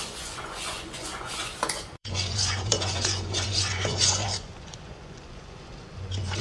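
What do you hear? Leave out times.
A spoon scraping round the bottom and sides of a steel pot, stroke after stroke, while thickening custard is stirred continuously so it doesn't catch.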